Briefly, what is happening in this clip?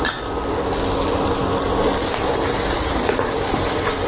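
Fried rice sizzling in a nonstick pan while a wooden spatula stirs and scrapes it, with scattered light knocks of the spatula against the pan.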